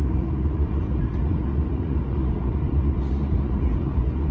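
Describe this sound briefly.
Inside the cabin of a Boeing 737-900ER on the taxi: the CFM56-7B turbofans at idle thrust give a steady low rumble with a faint steady whine.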